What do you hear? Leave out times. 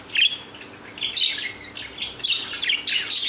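A flock of caged budgerigars chirping and warbling, a dense stream of quick high chirps with a couple of brief lulls.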